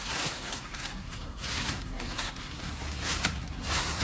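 Thin plastic bag crinkling and rustling in about five short bouts as it is handled, over a low steady rumble.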